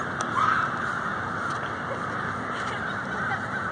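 A large flock of American crows cawing, their many calls overlapping into a continuous din that swells briefly about half a second in.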